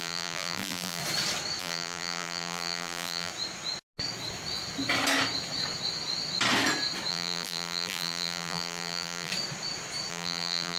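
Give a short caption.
Night insects chirping in a steady, high, pulsing trill, with scattered clinks and knocks of crockery and a cooking pot as rice is served from the pot.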